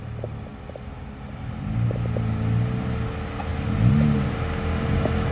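Off-road vehicle engine revving up and down in short pushes from about one and a half seconds in, as it crawls slowly over a trail obstacle. Scattered clicks and knocks come through beneath it.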